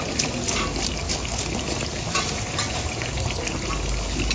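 Hilsa fish frying in hot oil: a steady sizzle with scattered sharp crackles.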